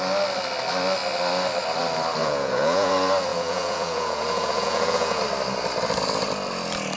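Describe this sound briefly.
Two-stroke Jawa moped engine running hard, its pitch wavering up and down.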